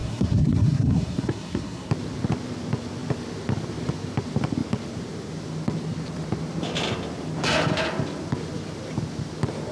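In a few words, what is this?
basketball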